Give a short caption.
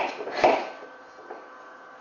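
Kitchen knife chopping potatoes on a wooden cutting board.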